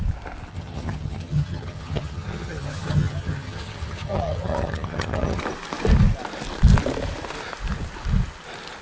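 Mountain bike riding down a dirt forest trail: a steady rush of tyres and rattle, with low thumps every second or so as the bike hits roots and bumps. A voice calls out briefly about halfway.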